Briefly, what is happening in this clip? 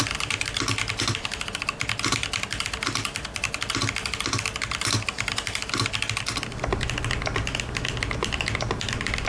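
Fast typing on a Novelkeys NK87 Entry Edition mechanical keyboard with Kailh Pro Purple tactile switches, a rapid run of keystrokes.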